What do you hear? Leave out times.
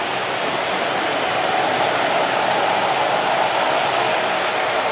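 Lockheed C-130 Hercules' four Allison T56 turboprops running as the aircraft taxis: a steady high whine over a broad rush of propeller and engine noise.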